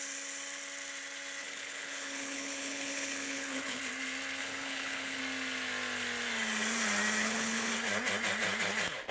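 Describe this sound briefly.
Small electric blade coffee grinder running, grinding sesame seeds toward a paste for tahini.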